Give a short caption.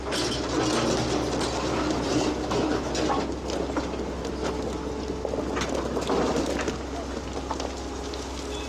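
Large hydraulic excavator's diesel engine running steadily, with several spells of loud rattling and scraping as the bucket digs into hard black Jurassic shale rock.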